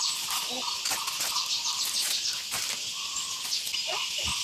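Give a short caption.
Insects and birds chirping in the countryside.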